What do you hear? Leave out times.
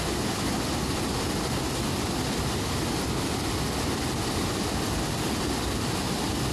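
Waterfall in spate after heavy rain: white water rushing down a rocky channel, a loud, steady, deep rush that never lets up.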